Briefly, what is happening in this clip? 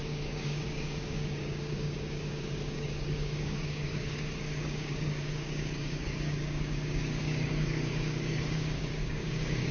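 Steady engine drone with road noise, heard from inside a car cabin while it is towed behind a motorcycle-sidecar tricycle.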